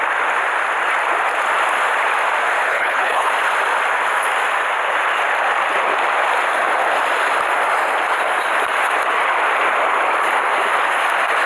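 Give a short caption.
Steady wash of sea water against shore rocks: a continuous hiss of small waves.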